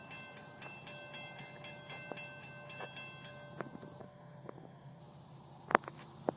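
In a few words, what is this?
crossing bell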